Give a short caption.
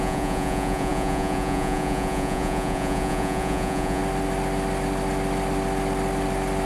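Heavy diesel engine running steadily at constant revs, with a steady whine over its drone.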